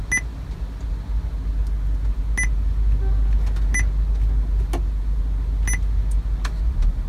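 Short high touch-feedback beeps from an Android car head unit as its touchscreen is tapped, four beeps at irregular spacing with a couple of fainter clicks between them, over a steady low hum.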